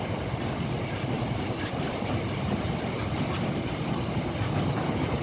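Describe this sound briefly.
Open box freight wagons of a passing freight train rolling by close at hand: a steady loud rumble of steel wheels on the rails, with a few clicks over the rail joints.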